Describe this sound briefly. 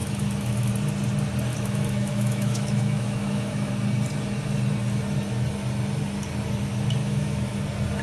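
1980s Armitage Shanks Kensington low-level toilet cistern refilling through its fill valve, water rushing in with a steady hiss.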